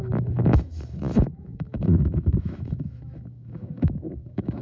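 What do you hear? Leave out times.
Handling noise from a covered camera microphone.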